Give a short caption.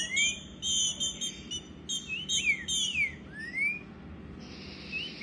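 Female green-winged saltator (trinca-ferro) calling for a mate: quick series of short rising whistled notes mixed with higher chirps, in phrases with brief gaps.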